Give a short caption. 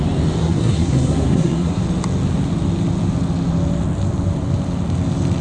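Airbus A320-214's CFM56 jet engines at takeoff thrust as it lifts off and climbs out: a steady low rumble with a droning hum.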